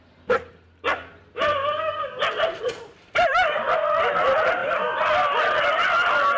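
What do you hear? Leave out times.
Several stray dogs barking in a near-continuous racket.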